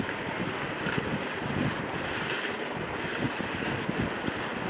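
Paper pages and plastic wrapping rustling as a user manual and documents are handled, over a steady wind-like rushing on the microphone.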